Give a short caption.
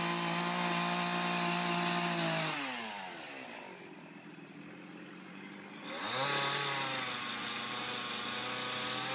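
Chainsaw carving wood, the engine revving up and dropping back again and again as it cuts.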